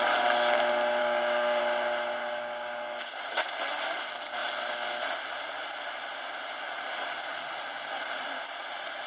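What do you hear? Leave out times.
Shortwave static hissing from the AudioCrazy AC-Q1AR portable receiver's speaker as its analog tuning knob is turned between stations, with occasional crackles.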